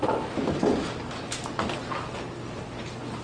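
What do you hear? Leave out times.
Scattered knocks, thumps and creaks of a jury coming into a courtroom and taking their seats: chairs, doors and furniture bumping at irregular intervals.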